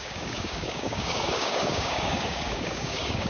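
Small sea waves washing over shoreline rocks, with wind on the microphone. The wash swells a little about a second in.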